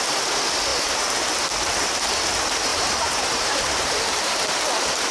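Mountain stream running: a steady, even rush of water.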